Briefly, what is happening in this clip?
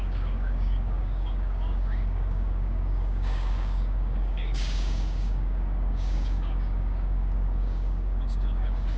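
Steady low rumble of idling diesel trucks.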